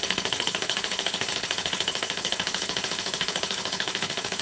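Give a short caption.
Märklin toy steam donkey engine running steadily under steam, with a fast, even mechanical beat from its cylinder and crank.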